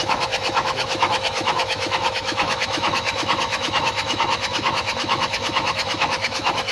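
Starter motor cranking a Toyota common-rail diesel engine steadily, with an even whine and a fast regular chug from the compression strokes, while fuel from the lifted-out injectors sprays into mist.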